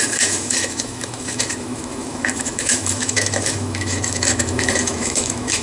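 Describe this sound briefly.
Hyacinth macaw eating a peanut butter cookie, its beak biting and crunching off pieces in a long run of irregular small crisp clicks and crumbles.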